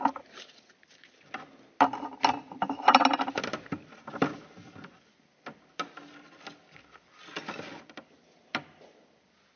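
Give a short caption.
Irregular clicks, knocks and scraping of painting tools being handled on a work table.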